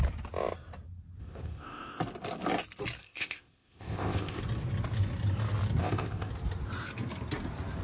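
Several sharp clicks, knocks and rattles of gear being handled inside a minivan, loudest a little before the middle. Then a steady low rumble of open air takes over once the van door is open.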